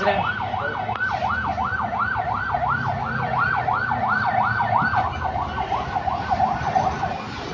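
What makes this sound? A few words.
siren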